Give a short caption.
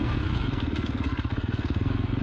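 Enduro motorcycle engine being ridden off-road.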